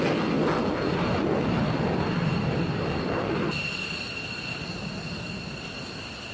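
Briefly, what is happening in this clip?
Twin Pratt & Whitney F100 turbofans of F-15E Strike Eagles on afterburner takeoff.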